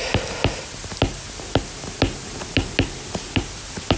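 A stylus tip tapping on a tablet's glass screen during handwriting: about ten short, sharp ticks at an uneven pace.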